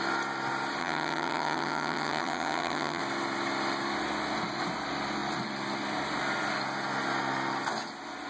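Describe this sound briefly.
Kubota B7510 compact tractor's three-cylinder diesel engine running under load as the front loader digs out a bush.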